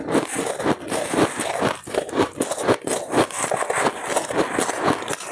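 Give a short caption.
Shaved ice being bitten and chewed close to the microphone: a dense, irregular run of crisp crunches and crackles. A metal spoon scrapes through the shaved ice as she scoops more.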